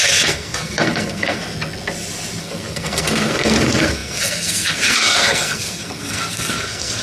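Handling noises from a small portable TV and its stand being fitted together on a table: short scrapes and rubs, the loudest about four and a half seconds in, with a couple of sharp clicks about half a second in.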